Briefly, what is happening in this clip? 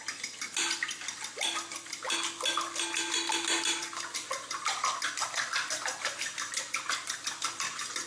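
Fork beating eggs and liquid cream in a glass bowl.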